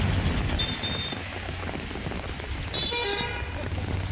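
Vehicle horns sounding over steady traffic noise on a flooded road: short high beeps about a second in, then a louder honk about three seconds in.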